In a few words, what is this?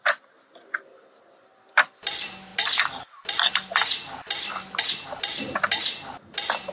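charcoal briquettes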